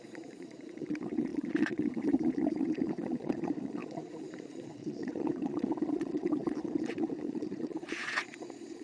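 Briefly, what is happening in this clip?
Muffled underwater noise picked up by a submerged camera.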